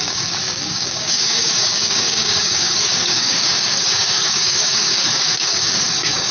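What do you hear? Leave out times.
Batter-coated vegetable slices deep-frying in hot oil in an iron wok.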